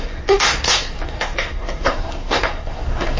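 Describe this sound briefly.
Hammer blows smashing an HP LCD monitor's plastic housing, glass and metal frame.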